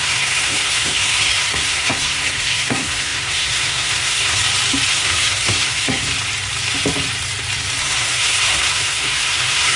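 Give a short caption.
Tomato, bell pepper and prawns sizzling as they stir-fry in a non-stick frying pan, with a spatula scraping and tapping against the pan again and again.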